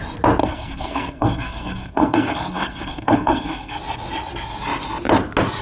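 Chalk writing on a chalkboard: a few sharp taps of the chalk about a second apart, with faint scratchy strokes between them, as a word is written out.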